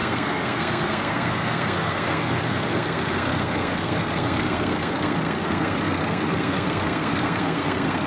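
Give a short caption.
Wire drawing machine line running: a steady, unbroken machine noise with a low hum underneath.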